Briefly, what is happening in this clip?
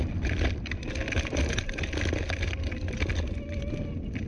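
Scooter riding over a rough woodland dirt track: a steady rumble of the tyres on the ground with frequent crackles and rattles, and a faint whine that slowly rises and falls in pitch.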